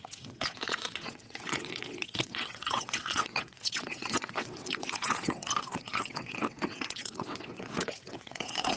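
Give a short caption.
Close-miked eating: a person bites and chews a chicken drumstick, with wet chewing broken by many sharp crunches as the cartilage at the bone end is crushed between the teeth.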